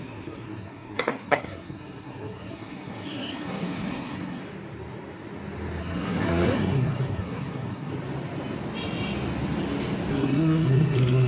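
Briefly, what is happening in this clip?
Road traffic: vehicles pass one after another, each swelling and fading.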